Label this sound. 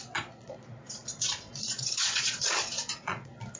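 foil wrapper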